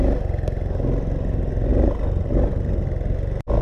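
Dirt bike engine running at low speed over rough, rutted ground, the throttle opened and closed a few times so the pitch rises and falls around the middle. The sound cuts out for an instant near the end.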